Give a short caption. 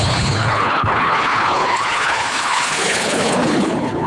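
Jet aircraft engine noise from a low pass: a loud, steady rumble with a thin high whine that slowly falls in pitch.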